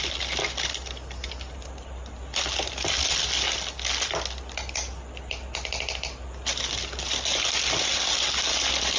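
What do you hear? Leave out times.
Clear plastic bag crinkling in several separate bursts as small plastic toy-kitchen pieces are pulled out of it, with light clicks and taps of hard plastic pieces being handled and set down between the bursts.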